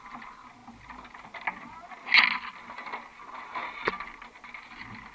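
Knocks and clicks from a rowing shell and its riggers being handled as the crew climb in, with a single louder scuffing noise close by about two seconds in.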